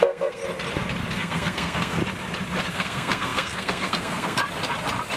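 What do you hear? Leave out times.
South Australian Railways T class steam locomotive No. 251 hissing steam at its cylinders as it moves slowly.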